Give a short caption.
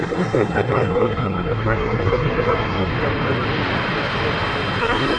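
Industrial noise collage.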